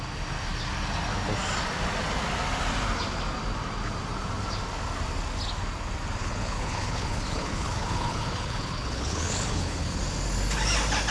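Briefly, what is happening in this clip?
Street traffic going by.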